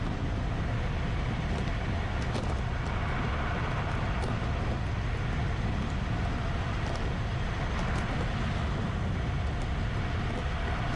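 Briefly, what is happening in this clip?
Steady low rumble of travel noise from a moving vehicle.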